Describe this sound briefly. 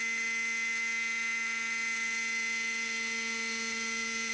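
Thunder Tiger Raptor 30 RC helicopter's small two-stroke glow-fuel engine and rotor running as it hovers low over the ground: a loud, steady whine that holds one pitch.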